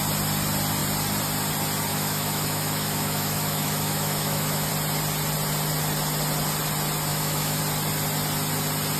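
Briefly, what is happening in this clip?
Touchless automatic car wash running: a steady machine hum under the hiss of high-pressure water spraying over a car.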